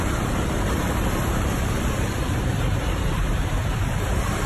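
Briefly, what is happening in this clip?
Wind buffeting the microphone of a moving motorcycle taxi, mixed with motorcycle and street traffic noise: a steady, even low rush with no breaks.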